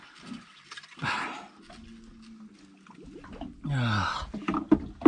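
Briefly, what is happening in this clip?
A person's wordless voice.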